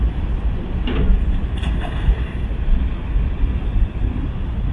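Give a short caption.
Wind buffeting the microphone: a steady, uneven low rumble, with a few short faint sounds from people nearby.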